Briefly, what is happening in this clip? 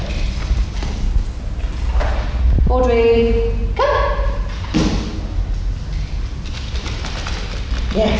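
A small dachshund's claws and paws tapping faintly on a bare wooden floor as it trots across a large hall. A woman's voice calls out briefly a few times.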